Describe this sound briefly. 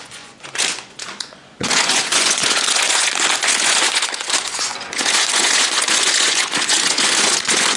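Thin plastic bags of Lego pieces being torn open and crinkled.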